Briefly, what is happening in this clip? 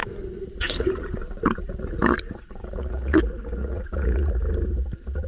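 Water splashing and gurgling in irregular bursts, over a faint steady hum.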